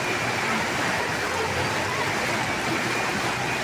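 Heavy rain and rushing floodwater on a street make a steady, even noise of water.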